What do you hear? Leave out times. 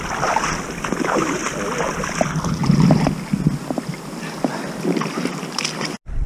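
Wind on the microphone and water slapping and splashing against a small boat on choppy water, with scattered knocks.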